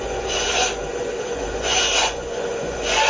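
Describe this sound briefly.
Benchtop band saw running with a steady motor hum.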